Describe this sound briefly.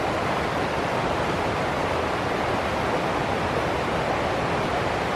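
Stream water rushing over rocks in small rapids, a steady even rush with no breaks.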